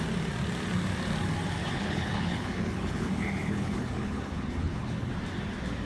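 Steady low rumble of city road traffic, with the deepest part of the rumble easing off about five seconds in.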